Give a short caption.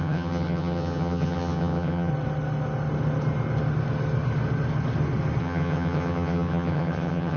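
Scania CityWide LF 18 compressed-natural-gas articulated bus heard from inside the passenger cabin while under way: the engine and drivetrain run with a steady hum over road noise.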